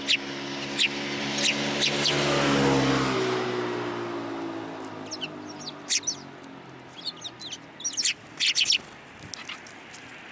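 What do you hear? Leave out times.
Eurasian tree sparrows giving short, sharp chirps in scattered clusters as they feed from a hand.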